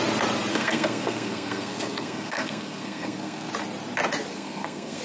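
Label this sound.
wrench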